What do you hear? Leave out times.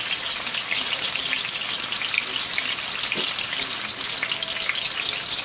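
Sliced white onion frying in hot oil and butter in a stainless steel skillet: a steady, crackling sizzle.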